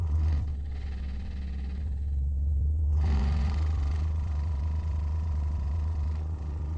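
Two Magnat MW 200.8 CFC 8-inch woofers, out of their cabinets, playing low bass test tones in free air for an excursion test. The low hum steps to a new pitch a few times.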